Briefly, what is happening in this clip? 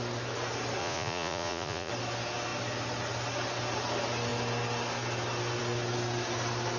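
Sebo Evolution 350 commercial upright vacuum cleaner running steadily, pushed back and forth over carpet and a rug as it sucks up scattered debris.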